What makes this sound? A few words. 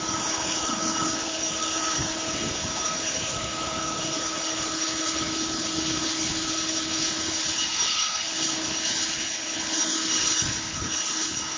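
motor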